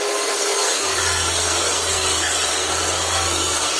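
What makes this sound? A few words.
table saw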